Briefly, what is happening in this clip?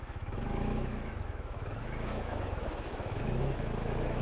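Motorcycle engine idling with an even pulse.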